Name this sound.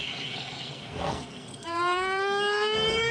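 wailing cry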